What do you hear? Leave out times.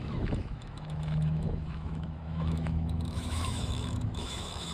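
Spinning reel being cranked against a hooked snook, its gears whirring in two spells of steady winding.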